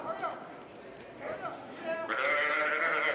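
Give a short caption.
A roped calf bawling as it is thrown and tied.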